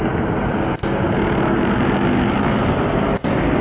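Volkswagen Transporter van ambulance's engine running as it pulls out and drives off, over a steady wash of city traffic noise. The sound drops out for an instant twice, about a second in and near the end.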